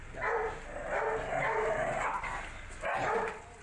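Dogs play-fighting, with about five short, harsh barks in quick, uneven succession.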